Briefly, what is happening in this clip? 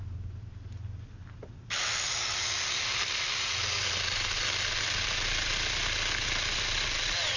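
A Saker 4-inch mini cordless electric chainsaw cutting through a live oak branch.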